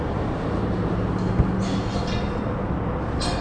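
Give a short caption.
Boots and hands knocking and clanking now and then on the steel ladder rungs of a tower crane's lattice mast during a climb down, over a steady low rumble.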